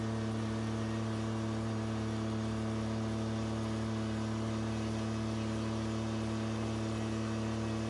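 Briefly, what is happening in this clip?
Engine of a small orange tractor running at a constant speed as it drives, a steady hum that never changes pitch.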